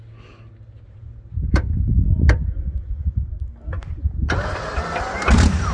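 Rolls-Royce Merlin 25 V12 aero engine being started: low cranking with a few sharp pops about one and a half seconds in, then the engine catches about four and a half seconds in and runs, with one loud bang just after it fires.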